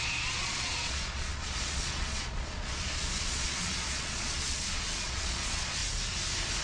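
Electric sander-polisher with a foam pad running over a surfboard, a steady whirring rasp of the pad rubbing the board's surface.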